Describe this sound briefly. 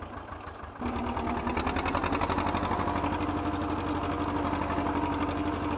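Vladimirets T-25 tractor's two-cylinder air-cooled diesel running steadily under load while pulling a plough through stubble.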